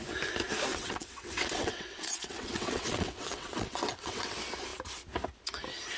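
Hand tools and the fabric of a soft tool bag being handled: scattered light metal clinks and clicks over rustling.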